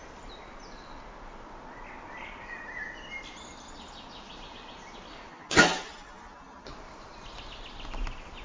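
Compound bow shot: a single sharp snap of the string and limbs as the arrow is released, about five and a half seconds in.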